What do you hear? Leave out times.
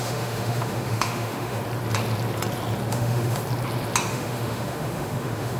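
Diced bacon bubbling and sizzling in a small stainless steel saucepan, cooking slowly in the water it has released. A metal spoon stirs and clicks against the pan now and then.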